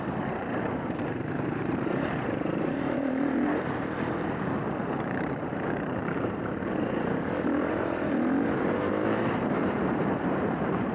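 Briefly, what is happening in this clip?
The 2011 KTM 350 four-stroke single-cylinder dirt bike engine runs under load, its revs rising and falling with the throttle as it is ridden over a rough trail.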